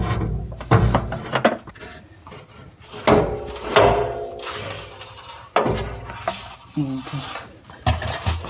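Metal clunks and clinks from a driveshaft being slid out of the transmission and handled by hand: several separate knocks with a short ringing tail, the loudest about four seconds in.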